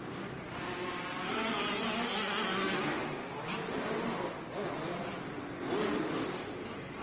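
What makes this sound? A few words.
motocross bike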